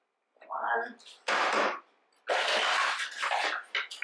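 Paper flour bag rustling and crinkling as a measuring cup is dug into the flour: a short sharp scrape about one and a half seconds in, then a longer rustle through most of the second half.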